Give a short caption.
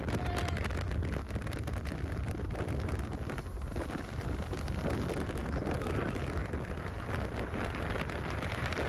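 Loud, steady rushing of strong wind buffeting the microphone, with a heavy low rumble.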